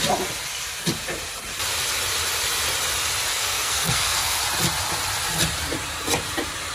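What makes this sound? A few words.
hiss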